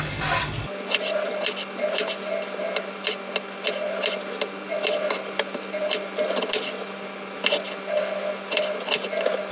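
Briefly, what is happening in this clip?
Kitchen knife slicing and dicing tomatoes on a wooden cutting board: irregular sharp taps of the blade striking the board.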